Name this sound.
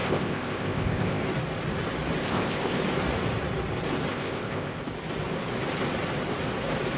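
rain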